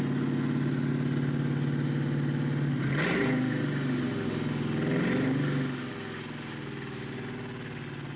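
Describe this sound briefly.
A 1964 Buick Skylark's LS2 V8 crate engine idling steadily.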